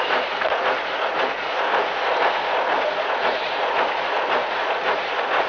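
Rally car's engine idling, heard from inside the cabin as a steady rumble and hiss, with one sharp click about half a second in.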